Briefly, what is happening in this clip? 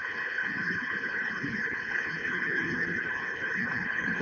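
Damaged, glitchy audio from a corrupted recording.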